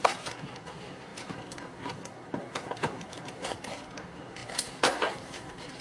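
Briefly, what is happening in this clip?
Plastic-bagged cables and accessories rustling and crinkling as they are packed back into the compartments of a cardboard box, with scattered clicks and knocks.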